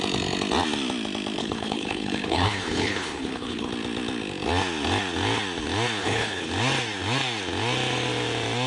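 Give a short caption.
Two-stroke chainsaw starting up and revving in short bursts.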